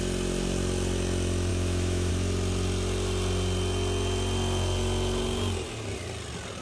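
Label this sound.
jigsaw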